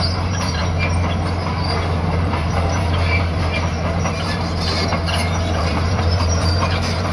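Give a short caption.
Komatsu crawler bulldozer's diesel engine running under load with a steady low drone, while its steel tracks clank and squeal as the blade pushes a pile of dirt.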